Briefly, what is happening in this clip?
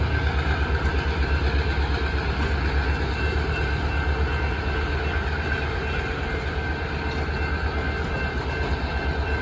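Vintage passenger coaches rolling slowly past: a steady rumble of wheels on rail.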